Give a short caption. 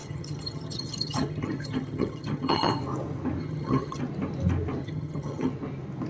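Water being added to a cooking pan of methi gravy, running and splashing, with scattered metal clinks and knocks from the pan and utensils.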